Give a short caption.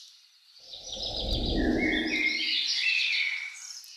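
Birds singing in quick chirping phrases.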